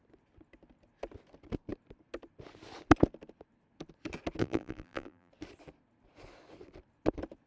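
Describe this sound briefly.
Typing on a computer keyboard: irregular keystroke clicks, some in quick runs, with short pauses between.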